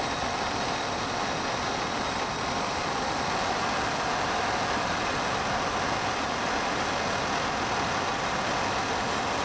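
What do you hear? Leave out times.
Metal lathe running steadily while a turning tool cuts a cold rolled steel part held in a collet, a continuous machining noise as stringy chips come off.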